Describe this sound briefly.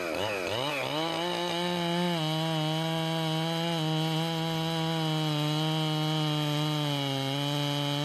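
Stihl MS441 two-stroke chainsaw with a 52 mm big-bore Caber cylinder, now broken in, and a 28-inch bar, cutting a large oak log under load.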